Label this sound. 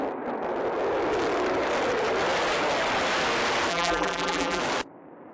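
jet engine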